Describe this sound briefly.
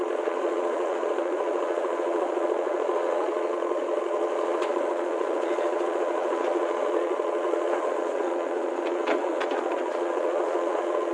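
Heavy diesel machinery engine running steadily with a rattle, and a few sharp clanks.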